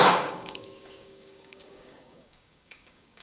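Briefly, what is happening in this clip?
Plastic push-pin fasteners being pried loose and pulled out by gloved hands: a string of sharp clicks and snaps.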